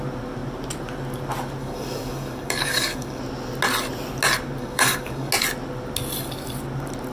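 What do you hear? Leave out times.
A fork clinking and tapping against a dinner plate: scattered sharp clicks.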